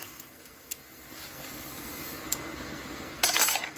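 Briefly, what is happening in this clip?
A handheld power driver with a socket, run in four short bursts to spin out bolts on the valve body of a Toyota Soluna's automatic transmission. Each burst ends in a falling whine as the motor winds down.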